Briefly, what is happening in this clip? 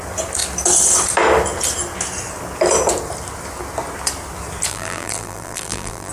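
Metal fork clinking and scraping against a steel plate of noodles.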